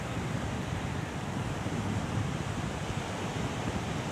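Steady surf washing onto a sandy beach, with wind noise on the microphone.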